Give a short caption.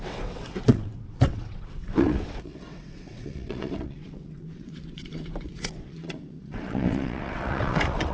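Scattered knocks, thunks and clatter of a landing net and gear being handled on a plastic fishing kayak.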